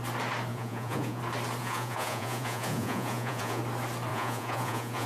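A large sheet of paper rustling and crinkling in irregular bursts as it is handled and rolled up, over a steady low hum.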